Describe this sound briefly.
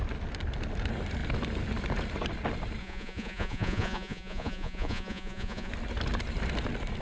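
Mountain bike ridden fast down a rocky dirt trail, its tyres crunching over gravel and its frame and parts rattling with many knocks over bumps, under heavy wind rumble on the GoPro's microphone.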